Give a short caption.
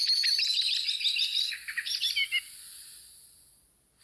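Small songbirds singing.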